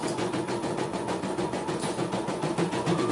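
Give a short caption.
CNY E900 computerized embroidery machine stitching a design, its needle running at a rapid, even rhythm.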